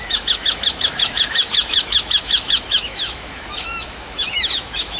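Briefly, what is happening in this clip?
Wild birds calling: scattered high chirps and whistles.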